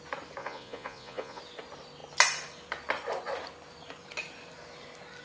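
A spoon clinking and scraping on a plate during a meal: a string of small, irregular clicks, with one sharper clink a little under two and a half seconds in.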